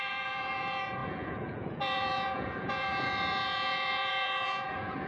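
Diesel locomotive's multi-note air horn sounding in two long blasts as the train approaches, the second starting about one and a half seconds in and fading out before the end. A low rumble from the moving train runs underneath.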